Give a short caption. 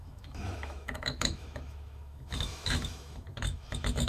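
Clear acrylic bathtub faucet handle being worked by hand on its valve stem.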